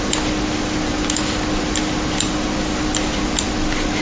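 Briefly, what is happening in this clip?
Scattered clicks from a computer keyboard and mouse.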